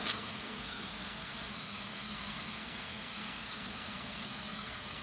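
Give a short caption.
Southern Pacific 4449, a GS-4 4-8-4 steam locomotive, standing and hissing steam steadily.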